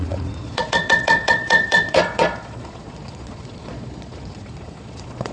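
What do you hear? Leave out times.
A can of mixed chili beans being knocked empty into a cast-iron Dutch oven.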